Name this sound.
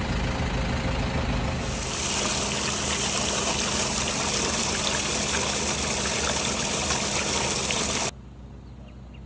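truck engine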